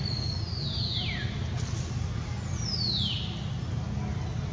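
Infant long-tailed macaque giving short, high-pitched squeals that fall in pitch, one about half a second in and another about two and a half seconds in, over a steady low rumble.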